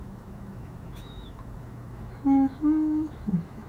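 A person briefly humming two short notes, the second a little higher and longer, a little past halfway through, over near-silent room tone.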